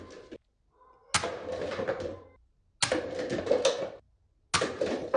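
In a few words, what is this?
toy gun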